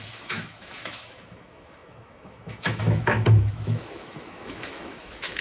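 Kitchen cupboard doors being opened and shut: a few light clicks and knocks, then a louder cluster of knocks and thumps about two and a half seconds in, and another click or two near the end.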